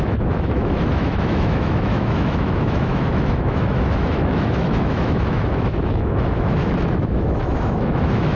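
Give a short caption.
Heavy wind buffeting on an action camera's microphone while riding an electric scooter: a steady, dense rushing noise that doesn't let up.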